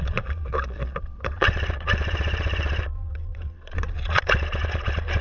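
Airsoft gun firing a rapid burst of about a second near the middle, surrounded by scattered sharp clicks and knocks, over a steady low rumble.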